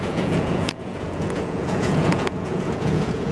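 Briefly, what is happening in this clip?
R142A subway train running along elevated track.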